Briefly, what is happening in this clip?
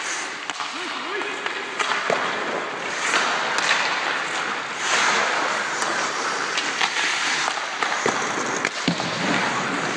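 Hockey skate blades scraping and carving on ice.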